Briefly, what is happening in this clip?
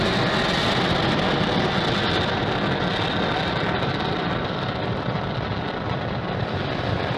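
Falcon 9 first stage's nine Merlin 1D engines firing during ascent, heard as a steady, dense rocket-engine noise that does not let up.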